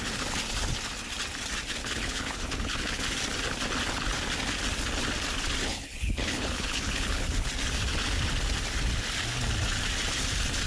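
Mountain bike riding over a leaf-covered dirt trail: the tyres crunch and crackle through dry fallen leaves, with a steady rush of wind over the helmet camera. The noise dips briefly about halfway through.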